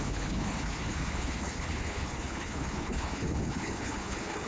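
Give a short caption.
Street traffic noise.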